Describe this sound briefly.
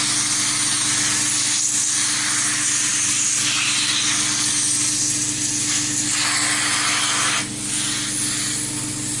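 Steady drone of a truck-mounted carpet-cleaning machine running, with a hand tool rubbing and scrubbing across microfiber upholstery.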